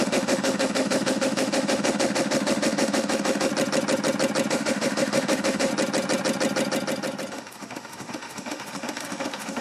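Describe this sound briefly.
Home-built diaphragm Stirling engine running, its crank and displacer linkage clattering in a fast, even rhythm.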